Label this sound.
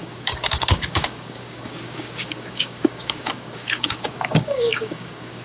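fork and bowl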